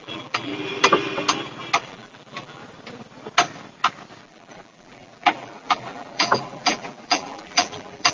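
Irregular sharp clicks and taps, about fifteen of them, spaced unevenly and coming more often in the second half, over a faint low murmur.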